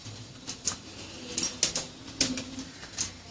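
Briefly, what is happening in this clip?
Scattered light clicks and taps of dishes and food being handled.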